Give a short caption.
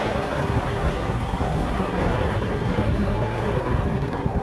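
Wind buffeting the microphone over steady road traffic.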